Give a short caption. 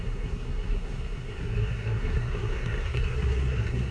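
Jeep Wrangler TJ's 4.0-litre straight-six running steadily as the Jeep drives along a dirt track, a low rumble of engine and tyres heard from a camera on the body.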